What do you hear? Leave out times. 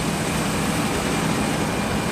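John Deere T670i combine harvester running while cutting barley, its engine and threshing gear making a steady drone.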